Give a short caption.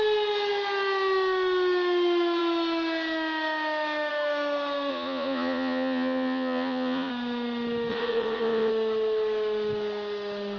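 Electromechanical fire-station siren sounding a volunteer fire brigade call-out: it holds one steady tone.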